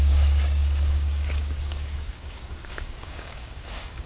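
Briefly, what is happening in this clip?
Outdoor ambience.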